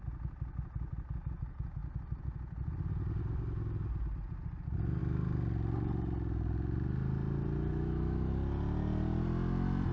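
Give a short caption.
Ducati twin-cylinder motorcycle engine idling with an uneven, pulsing beat while the bike stands at a junction.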